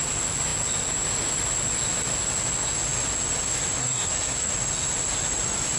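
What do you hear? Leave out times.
Insects calling in a steady high-pitched drone, over faint outdoor background noise.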